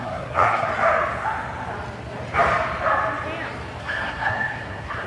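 A dog barking and yipping excitedly in three loud bursts during an agility run.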